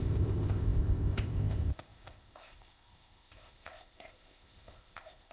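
Chopped onions frying and sizzling in a hammered metal kadai, stirred with a metal spoon that scrapes and clicks against the pan. About two seconds in, a loud low rumble drops out suddenly, leaving quieter sizzling and spoon clicks.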